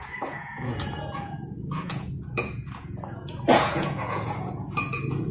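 Close-up eating sounds: wet mouth clicks, smacks and chewing as a man eats fish with a spoon and fork, with a louder slurping burst near the middle as the spoon goes into his mouth. A low steady hum runs underneath.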